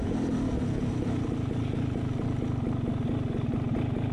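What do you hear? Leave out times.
Dirt bike engine running while riding a gravel road, with wind buffeting the helmet microphone.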